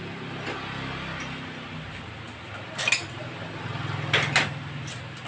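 Metal clinks and clanks as the cylinder head of a Hero Honda Splendor NXG engine is worked loose and lifted off. There is one sharp clink about two and a half seconds in, a louder cluster about a second later, and light ticks near the end, over a steady low hum.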